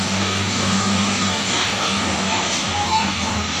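A steady low hum over outdoor background noise, with faint distant voices.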